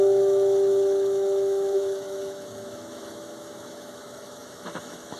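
Acoustic guitar's last chord ringing out and fading away over about three seconds, then a few faint knocks near the end.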